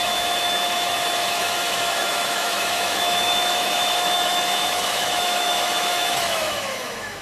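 Handheld electric mixer running steadily with a constant whine as its beaters whip matcha powder, sugar and hot water into dalgona foam. About six and a half seconds in it is switched off, and its whine falls in pitch as it winds down.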